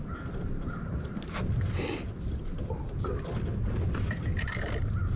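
Spawning carp splashing in shallow weedy water: one splash about one and a half seconds in and a short cluster of splashes near the end, over a steady low rumble.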